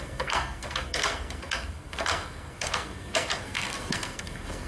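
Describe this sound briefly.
Buttons of a wall-mounted push-button telephone being pressed to dial a number: about ten short, sharp clicks in quick, uneven succession.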